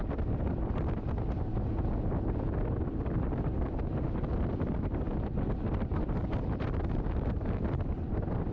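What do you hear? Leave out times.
Loud wind buffeting the microphone of a camera on a bass boat running at speed, with the boat's outboard motor underneath.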